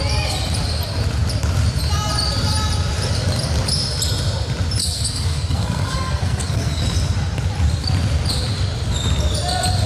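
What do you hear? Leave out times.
Sound of a basketball game in a large gym: a ball bouncing on the hardwood court under players' calls and shouts, all echoing in the hall.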